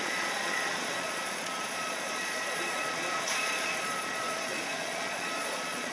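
Steady jet-turbine whine and roar from aircraft on an airport apron, a constant hiss with several fixed high tones, and one short click about three and a half seconds in.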